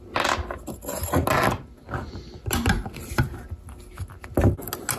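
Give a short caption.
Scattered clicks, clinks and light rattles of small metal parts as a Shimano Deore XT M8100 rear derailleur is handled and its pulley-wheel bolts are worked with an Allen key. The sounds come in short clusters.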